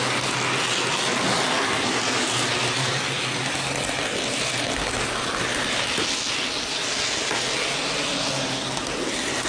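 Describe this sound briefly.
N gauge model train running along the track, heard from the camera car riding on it.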